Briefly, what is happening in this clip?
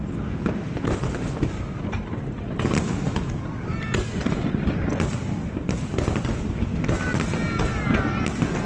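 Fireworks display: many aerial shells bursting in quick succession, a continuous barrage of deep booms and sharp bangs with no let-up.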